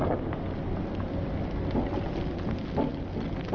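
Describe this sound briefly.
Hitachi Zaxis 470 LCH excavator's diesel engine running steadily under load as it digs and loads dirt. Clusters of clattering knocks from the bucket and dirt come several times over the engine sound.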